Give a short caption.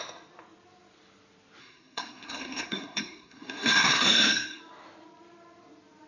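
Metal mesh flour sieve tapped and jostled against a glass mixing bowl while sifting flour.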